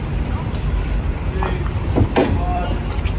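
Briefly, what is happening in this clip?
A large motor yacht's diesel engines running at idle, a steady low hum, with indistinct voices in the background.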